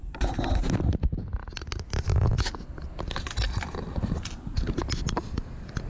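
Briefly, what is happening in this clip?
Handling noise from a hand-held camera being picked up and moved: many quick knocks, scrapes and rubs on the microphone over a low rumble.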